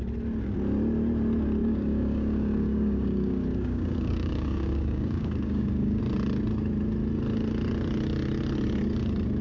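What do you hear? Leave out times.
Can-Am Outlander XMR 1000R's Rotax V-twin engine running steadily under throttle while riding.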